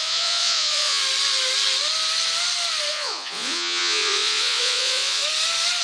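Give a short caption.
Small handheld electric grinder working the metal fuel-line blade of a homemade meat hook, scuffing off its coating.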